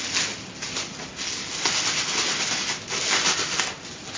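Packaging being handled and unwrapped by hand, rustling in irregular swells.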